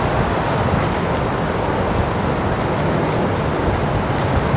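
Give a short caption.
Steady wind noise with nothing standing out.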